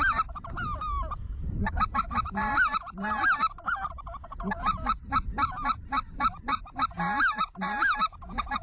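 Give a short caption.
Geese honking and clucking in rapid, overlapping calls, loud and almost without a break.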